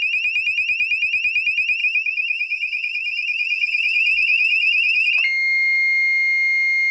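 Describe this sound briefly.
Sonos DC multi-tone fire alarm sounder (Chubb/Esser) stepping through its selectable tones with short gaps between: quick rising sweeps.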